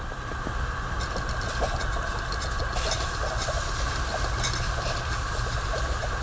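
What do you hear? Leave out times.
Gas burner burning steadily with a low rumble and hiss.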